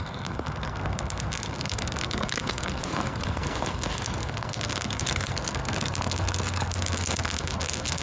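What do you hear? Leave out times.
Dry rat-tail fescue straw burning, crackling and popping.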